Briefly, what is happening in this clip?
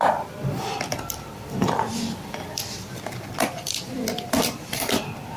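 Paper and sticky tape being handled on a cardboard box: rustling, peeling and tearing noises with scattered sharp taps and clicks.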